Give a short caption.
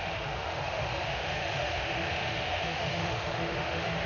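Jet engines of a taxiing Boeing 737 MAX 8 at low taxi power.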